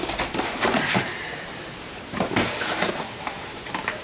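Duct tape being pulled off the roll in short, squeaky rasps, three or four times, with cardboard tubes and bedding rustling as they are handled.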